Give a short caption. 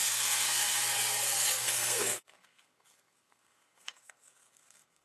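Band saw running steadily with its motor hum, the blade sawing through wood.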